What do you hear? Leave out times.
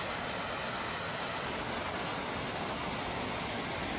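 Steady rush of churning white water released through the dam's bottom outlet gate into the outflow channel.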